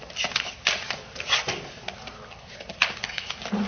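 Scattered clicks, knocks and scuffs of a pit bull tugging and shaking a cloth jiu-jitsu belt on a mat, with a brief low vocal sound near the end.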